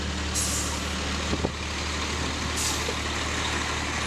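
Fire truck's diesel engine idling with a steady, loud hum, with a short knock about one and a half seconds in.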